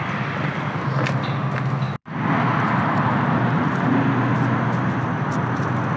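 Steady outdoor background noise with a low hum under it and a few faint ticks. It drops out for an instant about one and a half seconds in.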